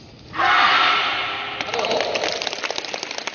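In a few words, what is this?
audience applause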